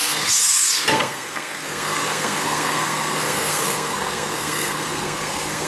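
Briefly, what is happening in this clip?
Angle grinder cutting a slot into a sheet-steel box.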